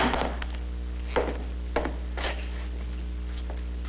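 Steady low hum and hiss of an old 16mm film soundtrack, with a few soft, irregular knocks and rustles from handling or movement on the set.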